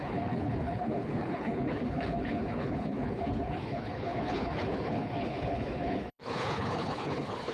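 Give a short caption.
A moving passenger train heard from its open door, its wheels clattering over the rails at speed with steady running noise.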